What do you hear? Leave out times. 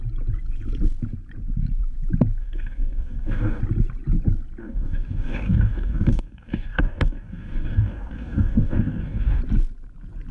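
Water sloshing and gurgling against a windsurf foil board, heard through a camera at and below the waterline, with a steady low rumble and scattered sharp knocks.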